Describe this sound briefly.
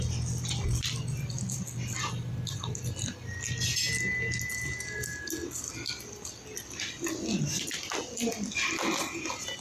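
Small dog chewing dry treats taken from a hand: irregular sharp crunches and clicks.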